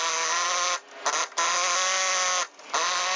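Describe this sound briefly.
Pneumatic air chisel hammering at the rivets that hold a ball joint to a lower control arm, to knock the rivet heads off.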